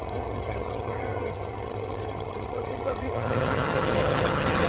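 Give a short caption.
Scania 450 V8 diesel truck engine running close by.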